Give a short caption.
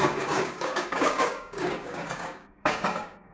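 Stainless steel bowls, plates and a colander clattering and clinking irregularly as they are stacked into a plastic dish basket to drain.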